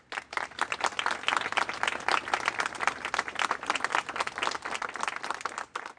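Audience applauding: many hands clapping in a dense, even patter.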